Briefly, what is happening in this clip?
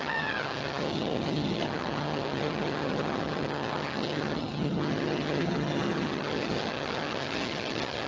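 Wind rushing over the camera's microphone as the jumper drops on the SkyJump descent line, a steady rush.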